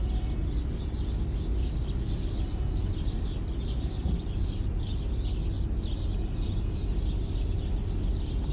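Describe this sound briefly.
A large flock of birds gathered in a tree at sundown, chirping all at once in a dense, unbroken chorus, over a steady low rumble.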